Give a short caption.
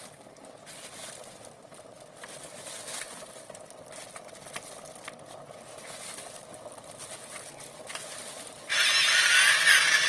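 Electric pepper mill grinding black pepper into a pot in two runs, a steady motor-driven grind.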